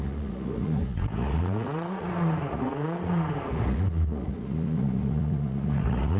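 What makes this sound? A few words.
car exhaust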